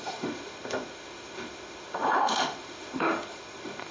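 Light handling sounds of the black front knob being fitted onto a Stanley hand plane's cast-iron body: a few soft clicks, then a short rubbing scrape about two seconds in and a sharper knock about a second later as a screwdriver comes into use.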